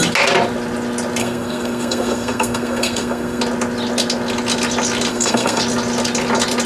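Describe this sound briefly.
Microwave oven humming steadily with watch batteries inside, crackling and ticking as they arc and burn.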